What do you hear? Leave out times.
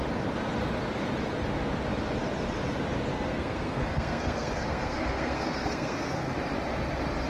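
Steady rushing of a swollen river.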